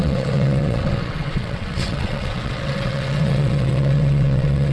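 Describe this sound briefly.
Glass-bottom boat's engine running with a steady low hum that swells and eases.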